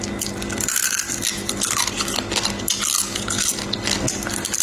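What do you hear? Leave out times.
Close-up biting and crunching of raw marinated flower crab claws, chewed shell and all: a dense run of sharp cracking and crackling bites and chews, with a faint steady hum underneath.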